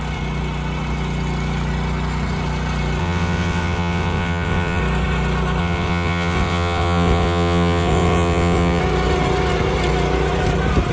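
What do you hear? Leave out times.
Small engine of a walk-behind mini tiller running steadily under load while its rotary tines churn dry soil.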